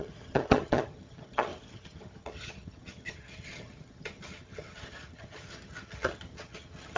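Moulded paper-pulp egg tray being handled and lifted off a plastic table: a few soft knocks and scrapes, the loudest cluster about half a second in.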